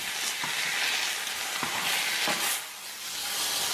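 Beef steak sizzling in a hot frying pan as it is turned over with tongs. The sizzle dips briefly about three seconds in, then picks up again.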